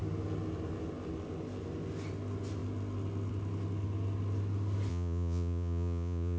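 A steady low mechanical hum, a drone with several pitched lines, with a few faint clicks partway through.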